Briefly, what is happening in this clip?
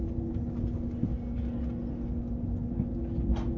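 Inside an ICE high-speed train running at low speed.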